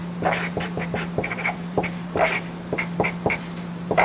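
Marker writing on a whiteboard: a quick, irregular run of short scratches, taps and squeaks as the strokes are drawn, over a steady low hum.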